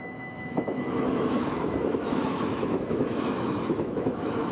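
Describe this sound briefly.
An electric train passing on the rails.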